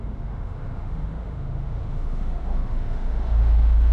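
Low rumble of road traffic, swelling over the last second as a vehicle passes close by.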